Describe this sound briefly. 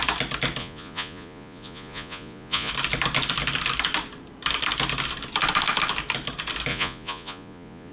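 Fast typing on a computer keyboard.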